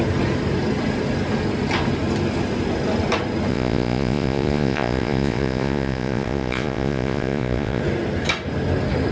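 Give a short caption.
Steady running noise of a bagasse (sugarcane waste) dryer's electric motor and conveyor, with a constant low hum.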